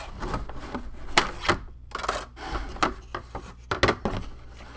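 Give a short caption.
Balsa wood sheets, sticks and blocks being handled and set down in a cardboard kit box: a string of light wooden clacks and knocks with rustling between them.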